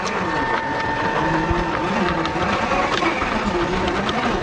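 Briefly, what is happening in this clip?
Electric motor and gearbox of a Traxxas TRX4 RC crawler whining steadily as it crawls over rocks, the motor's pitch rising and falling with the throttle, with scattered clicks and crunches of the tyres on stones.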